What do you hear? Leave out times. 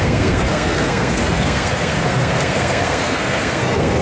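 Heavy rain falling steadily, with rolls of thunder rumbling in several times.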